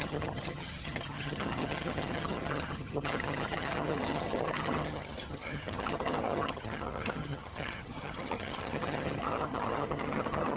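Mountain bike descending a trail at race speed: wind buffeting the microphone, heaviest in the first half, over tyres on dirt and the bike clattering over bumps.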